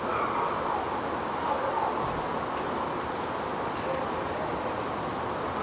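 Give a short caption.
Steady hum of a distant city.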